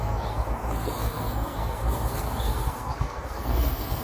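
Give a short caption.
Outdoor ambience: a steady low rumble of wind on the microphone.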